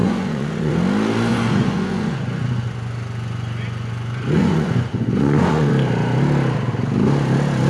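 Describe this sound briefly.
Off-road dirt bike engines working up a steep rocky climb.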